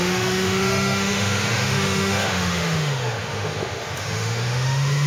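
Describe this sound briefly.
Off-road trial truck's engine revving hard under load as it crawls over rough ground.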